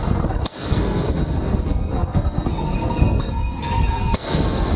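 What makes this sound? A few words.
wind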